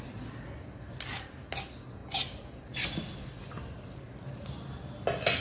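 A steel tumbler knocking and scraping against a stainless steel bowl while rice-flour dough is pressed and kneaded with it: a handful of short metallic clinks, the loudest near the end.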